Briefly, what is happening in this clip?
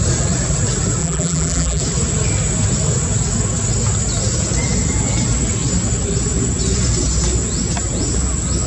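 Forest insects buzzing steadily at a high pitch, with fast, evenly repeating chirping pulses underneath.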